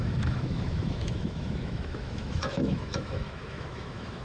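Wind buffeting the microphone as a low, uneven rumble that eases off, with a few sharp clicks a little under three seconds in from the fly rod and fly line being handled.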